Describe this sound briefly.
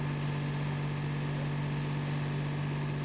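Steady, unchanging low machine hum from the oil skimmer's drive running.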